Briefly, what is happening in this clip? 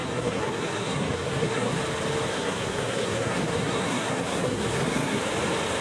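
Claas Lexion combine harvester running and cutting wheat close by: a loud, steady machine noise from its engine and threshing gear.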